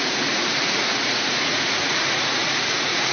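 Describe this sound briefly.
Steady rushing of turbulent water through a salmon hatchery's fish ladder.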